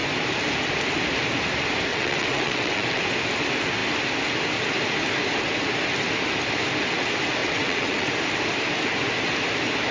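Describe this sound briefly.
Steady rain falling on grass and low leafy undergrowth: an even, unbroken hiss.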